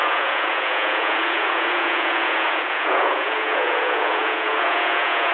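CB radio receiver hissing with band static on single sideband, faint steady whistling carriers and garbled distant signals mixed in. Near the end a buzzy tone comes through, holds briefly and then drops sharply in pitch.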